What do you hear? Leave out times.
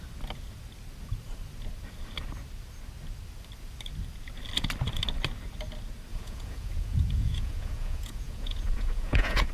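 Clicks and rattles in a few short clusters from a metal fish lip-grip and tackle being handled on a plastic kayak deck, with a single sharp knock.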